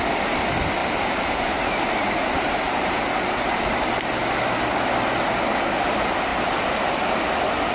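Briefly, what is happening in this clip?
Water rushing steadily over a weir.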